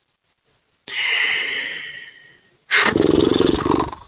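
A man breathing in with a soft hiss, then letting out a low, rasping, groan-like breath near the end.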